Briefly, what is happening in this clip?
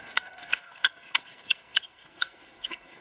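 Helmeted guinea fowl feeding from a metal bowl of grain.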